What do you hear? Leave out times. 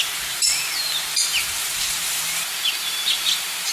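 Wild songbirds calling around the garden: many short, sharp chirps and brief whistled notes, scattered irregularly over a steady background hiss.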